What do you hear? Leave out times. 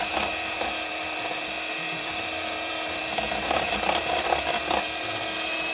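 Electric hand mixer beating egg whites and sugar into meringue in a stainless steel bowl.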